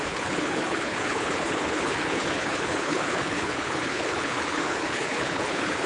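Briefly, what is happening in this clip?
Heavy rain falling steadily, a continuous even hiss, with water pouring off the roof eaves onto the muddy ground.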